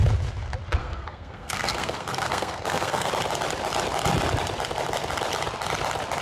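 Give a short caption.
Italian ground fireworks battery (batteria alla bolognese) firing: a dense, continuous crackle of rapid bangs, broken by several heavier booms.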